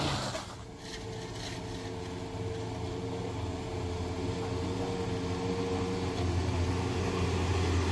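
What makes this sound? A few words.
truck engine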